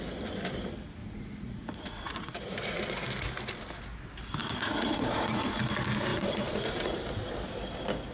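Hornby OO-gauge Peckett W4 model locomotive running along the track with its wagons: a light mechanical whirr with rapid clicking and clattering, busiest and loudest in the second half, with a few sharp clicks standing out.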